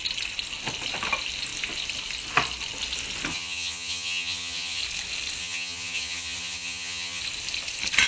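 Sliced onions, cinnamon stick, star anise and cardamom frying in hot oil: a steady sizzle with a few sharp pops and crackles, the loudest near the end.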